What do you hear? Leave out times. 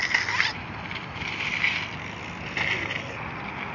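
Bicycles rolling along a dirt trail, tyres crunching over gravel, with the rattle and a few sharp clicks from the bikes.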